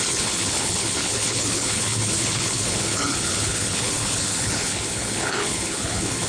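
Chopped onions sizzling steadily in hot oil in a kadhai as a steel ladle stirs them, with the ladle clinking against the pan twice.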